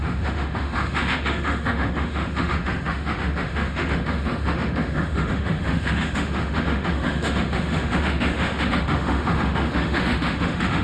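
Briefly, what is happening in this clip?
Steam locomotive running with a rapid, steady chuff of exhaust, growing louder as it approaches.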